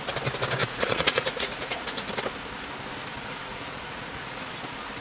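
Scissors cutting through folded cloth: a quick run of crisp snips in the first half, then only faint room tone.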